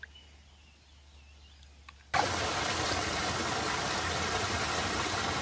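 Rushing water: a loud, steady, even rush that cuts in abruptly about two seconds in, after faint background.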